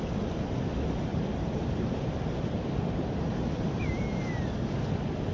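Steady rush of a fast-flowing mountain river. About four seconds in, a bird gives a single short whistle that falls in pitch.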